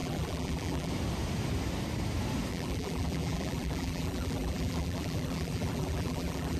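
Niagara Falls pouring: a steady, even rush of falling water, heaviest in the deep range.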